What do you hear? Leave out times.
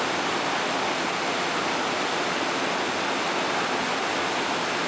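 The Lower Falls of the Yellowstone River: a steady, even rush of falling water.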